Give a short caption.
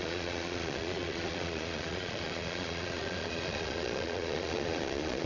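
Freight cars of a passing manifest train rolling by at speed: a steady, loud rumble of steel wheels on the rails with clickety-clack over the rail joints, and faint high ringing tones from the wheels.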